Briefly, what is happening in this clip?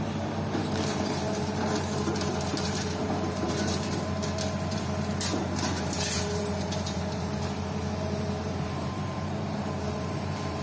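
Hitachi Zaxis hydraulic excavator's diesel engine running steadily under load, with a steady hydraulic whine, while its demolition pulverizer crushes concrete.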